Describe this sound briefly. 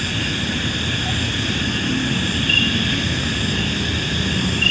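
Night insect chorus of crickets, a faint steady high buzz.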